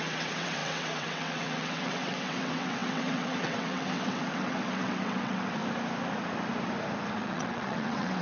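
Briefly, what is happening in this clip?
CrossCountry Voyager diesel multiple unit pulling away from a station under power, its underfloor diesel engines making a steady drone of several engine notes.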